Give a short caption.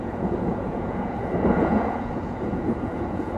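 Cabin noise inside a Japanese electric commuter train running between stations: a steady rumble of wheels and motors. A few louder swells of rattling come through the floor along the way.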